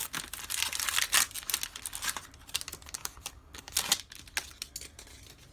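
Foil wrapper of a baseball card pack crinkling and tearing as it is pulled open. The crackling is dense for the first couple of seconds, then thins to sparser crinkles and clicks.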